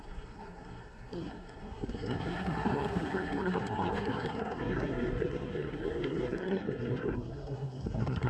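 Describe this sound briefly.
Muffled underwater sound of scuba exhalation bubbles gurgling.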